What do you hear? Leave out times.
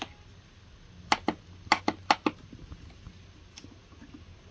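Newmen GM326 mechanical keyboard being typed on: quick runs of keystrokes and spacebar taps.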